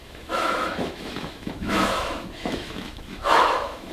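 A woman breathing hard from exertion: three forceful exhales about a second and a half apart, in rhythm with her sandbag swings.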